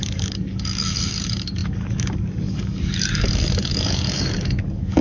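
Shimano SLX DC baitcasting reel whirring in two spells of about a second and a half each, the second starting about three seconds in.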